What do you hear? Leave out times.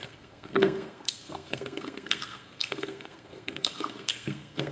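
A person chewing a mouthful of rice and egg close to the microphone: wet smacking and crackling mouth sounds in uneven bursts, with short low hums of "mm" in between.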